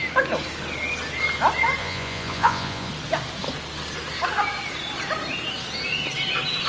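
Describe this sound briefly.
Scattered short bird chirps and calls over quiet outdoor background.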